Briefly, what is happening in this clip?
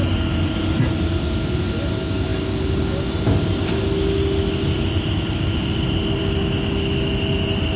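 Drilling rig machinery running steadily with a whine over a low rumble.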